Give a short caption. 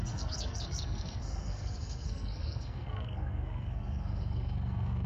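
Birds chirping: many quick, high, falling notes in rapid succession, with a few short buzzy trills among them.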